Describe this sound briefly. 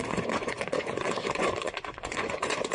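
Clear plastic bag crinkling and crackling as it is cut open with scissors and pulled apart, in an irregular run of short sharp crackles.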